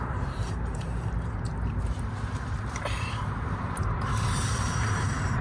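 A person eating, with small mouth and utensil noises over a steady low rumble; the noise swells for about a second near the middle.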